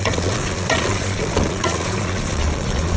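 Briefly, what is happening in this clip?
Shrimp, sliced meat and onion sizzling as they are sautéed in a metal pot, the base for a mung bean stew, stirred with a wooden spatula that knocks against the pot several times.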